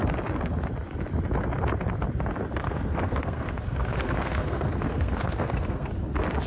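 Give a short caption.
Strong wind buffeting the microphone in a continuous, gusting rumble.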